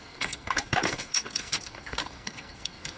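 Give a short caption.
Irregular sharp metallic clinks and taps as short slit slices of 1-inch steel pipe are pried open with a large screwdriver in a steel bench vise and handled in and out of its jaws.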